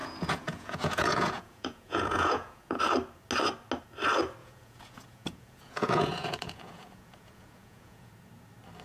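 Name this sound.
metalworking tools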